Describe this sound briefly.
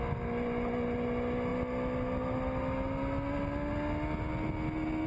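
1999 Kawasaki ZX-6R's inline-four engine under hard riding on a race track, heard from on board with wind rushing past.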